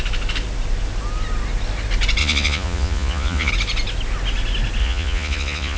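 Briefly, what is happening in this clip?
Evening chorus of frogs and insects.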